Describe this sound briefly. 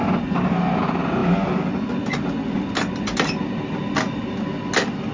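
Steady running rumble of a Bernina Express railway carriage, heard from inside.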